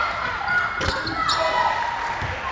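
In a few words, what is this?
basketball game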